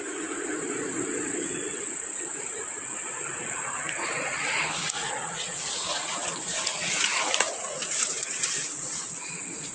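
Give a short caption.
Steady high-pitched hiss of the forest's background sound.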